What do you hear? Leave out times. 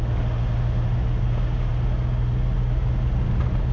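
Engine of a 1984 Daihatsu Hijet 1000 pickup running steadily under way, heard from inside the cab along with road noise.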